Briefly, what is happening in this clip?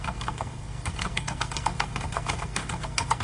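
Fast, continuous touch typing on a Filco Majestouch 2 mechanical keyboard with Cherry MX Silent Red switches, a dense, irregular patter of dampened keystrokes at about 70 words per minute.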